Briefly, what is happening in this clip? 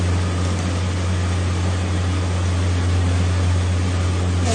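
Hot oil sizzling and crackling in a kadai as chopped green chilli is added to frying cumin seeds.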